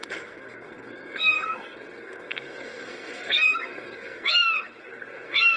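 Kittens meowing: four short, high-pitched mews, each rising then falling in pitch, one about one and a half seconds in and three more in quick succession in the second half.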